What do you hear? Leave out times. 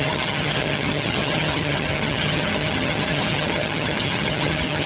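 A steady low mechanical hum throughout.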